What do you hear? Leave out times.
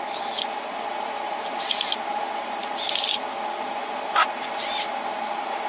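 Black & Decker cordless drill-driver running with a steady whine while driving screws into a circuit board.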